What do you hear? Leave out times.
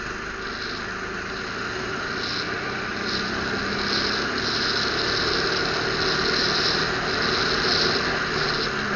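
Go-kart engine running hard on track, heard from the kart itself, with a high whine over the engine note; the level swells and dips as the kart accelerates and slows through the corners.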